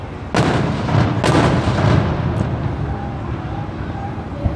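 Aerial fireworks shells bursting: two sharp booms about a second apart, each followed by a rumbling echo that fades within a second or so.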